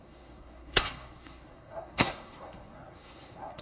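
Two sharp cracks about a second apart, the first the louder, over a quiet background.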